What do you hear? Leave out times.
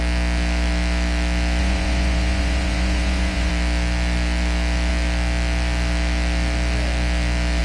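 Steady electrical mains hum with a low buzz and light hiss from the audio feed, unchanging throughout, with no other sound.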